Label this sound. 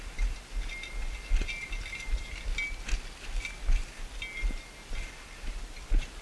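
footsteps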